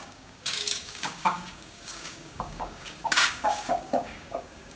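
A hen giving a series of short, soft clucks while rustling the straw as she steps into a nest basin and settles onto a clutch of eggs. There are a few brief straw rustles in the first half and a run of quick low clucks in the second half.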